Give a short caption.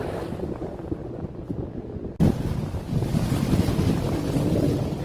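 Steady rushing background noise with a few faint light clicks.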